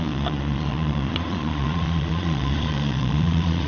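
Steady low rumble of a running vehicle engine in the background, swelling slightly about three seconds in, with a few light metallic clicks from timing-chain parts being handled.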